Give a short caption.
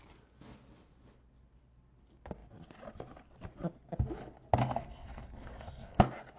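Plastic shrink wrap being torn and crinkled off a 2021 Donruss Football mega box of trading cards.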